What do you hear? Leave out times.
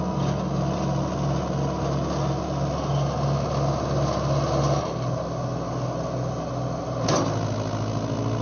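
Mahindra Arjun Ultra-1 555 DI tractor's four-cylinder diesel engine running under heavy load as it drags a loaded trailer through soft mud, with a regular low throb.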